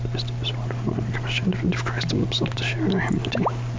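A man's voice murmuring quietly, too low for the transcript to catch: the priest's private prayer said while water is poured into the wine in the chalice. A steady low hum runs underneath.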